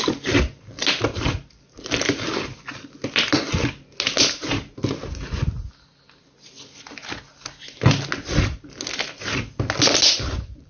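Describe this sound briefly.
Hands kneading and squeezing a large lump of glossy slime with water beads mixed in, making irregular wet squelches, crackles and pops of trapped air.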